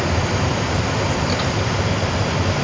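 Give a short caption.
Steady low rumble and hiss of an Airbus A320 full flight simulator's cockpit noise: the simulated sound of the airliner flying on one engine, with engine number one shut down.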